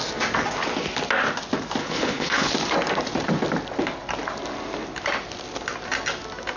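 Handling noise: scattered clicks, taps and rustling as a circuit board and its USB cable are moved on a desk and the cable is plugged in. The sharpest click comes about a second in.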